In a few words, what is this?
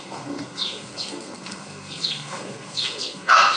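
puppy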